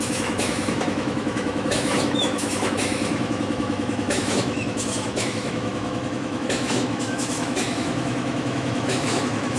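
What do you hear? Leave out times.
Automatic vertical pouch packing machine for chocolate balls running: a steady motor hum with frequent sharp clicks and clacks from its mechanism.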